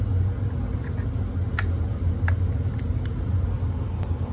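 A few sharp plastic clicks as a small handheld camcorder is handled on carpet, over a steady low hum.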